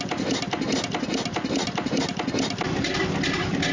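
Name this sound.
stationary engine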